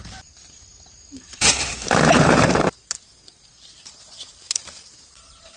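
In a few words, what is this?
fruit in basket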